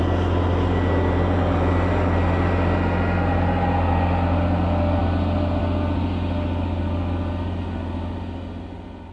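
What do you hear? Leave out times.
Two tractors' six-cylinder diesel engines working under ploughing load with a steady low drone.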